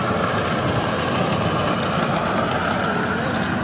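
Ride-on 7.5-inch gauge live steam locomotive running along the track, a steady hissing rattle.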